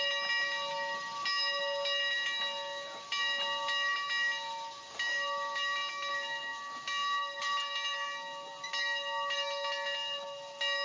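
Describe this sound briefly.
Steam locomotive Leviathan No. 63, a 4-4-0.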